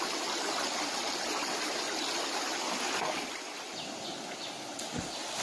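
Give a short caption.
Shallow stream water running and trickling over rocks, steady throughout.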